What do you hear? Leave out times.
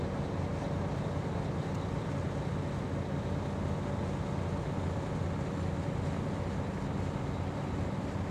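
Steady engine drone of a boat: a cruise-ship tender's engine running as it motors across the fjord toward the dock.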